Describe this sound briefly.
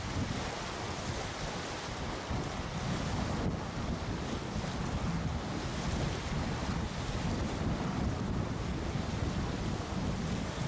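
Strong gusting wind buffeting the camera microphone in a steady low rumble, over choppy, wind-driven lake waves washing onto a sandy shore.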